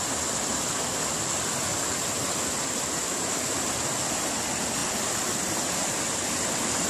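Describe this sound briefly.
Shallow mountain river rushing over rocks, a steady rush of white water.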